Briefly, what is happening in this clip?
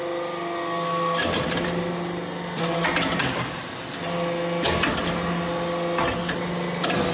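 Metal chip briquetting press running. Its hydraulic power unit gives a steady hum, broken by clusters of knocks and clatter as the press goes through its pressing cycle.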